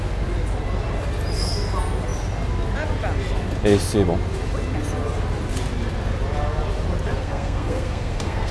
Place des Capucins, Bordeaux, France - Market ambience
Fresh fruits and vegetables stands, cheese, nuts, etc.
Recorded wit two homemade tiny microphones (Primo EM258 omni electret capsule), clipped on the hood of my coat, plugged into a Zoom H5 in my inner pocket.
Nouvelle-Aquitaine, France métropolitaine, France, 7 February 2020